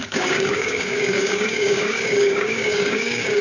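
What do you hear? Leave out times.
Immersion hand blender's motor running in a jar of apricots and water, blending them into juice.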